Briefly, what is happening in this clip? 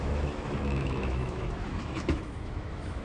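Low rumble of a vehicle running.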